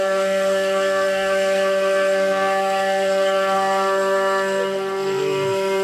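Genmitsu CNC 4040 Pro's 500-watt spindle running at speed with a steady whine, its V-bit carving letters into plywood. Brief lower shifting tones come in about five seconds in.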